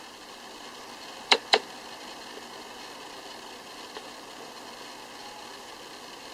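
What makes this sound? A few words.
click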